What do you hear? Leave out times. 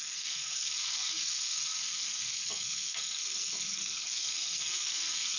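Marinated fish pieces sizzling on a preheated tawa.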